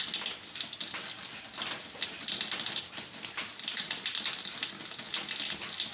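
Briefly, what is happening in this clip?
A stream of water from a spout pouring into a barrel filled to the brim, a steady splashing gush into standing water.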